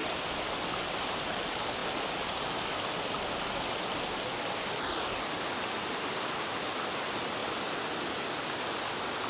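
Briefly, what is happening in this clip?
Steady rushing of water: an even, loud hiss without a break.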